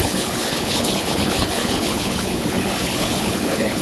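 Chalkboard eraser rubbing across a chalkboard in repeated strokes, wiping off chalk writing.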